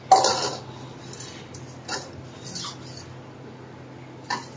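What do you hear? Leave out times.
Stainless-steel kitchen utensils clinking.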